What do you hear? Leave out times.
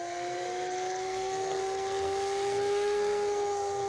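Honda Magna V4 motorcycle cruising at highway speed.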